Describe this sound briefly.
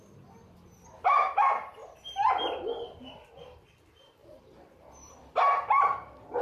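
Dogs barking off and on, mixed with a person's voice talking.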